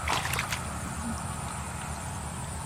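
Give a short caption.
Hands splashing and groping in shallow muddy water.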